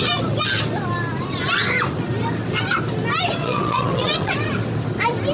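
Children shouting and squealing in short, high-pitched bursts as they play, over a steady low hum of fairground background noise.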